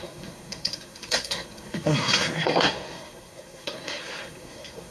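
Hands handling power-supply wires and a plastic connector: a few sharp clicks, the loudest about a second in, and a burst of rustling and clicking around the middle.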